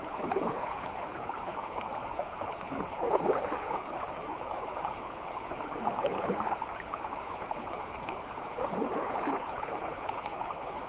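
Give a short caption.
Water splashing and gurgling along a kayak on a moving creek.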